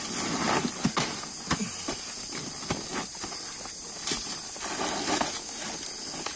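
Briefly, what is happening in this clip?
Plastic sacks full of Brazil nuts rustling and knocking as they are lifted and heaved onto a mule's pack saddle.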